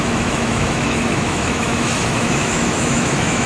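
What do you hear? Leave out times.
Shinkansen bullet train moving slowly along a station platform, a steady noise with a constant low hum and a high hiss.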